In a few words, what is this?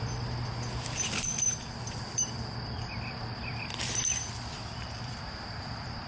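insect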